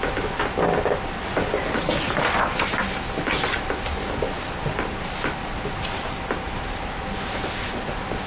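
A sheet of printer paper rustling and crackling as hands fold and crease it, with the loudest crackles about a second, two and a half and three and a half seconds in. A faint steady tone hums underneath.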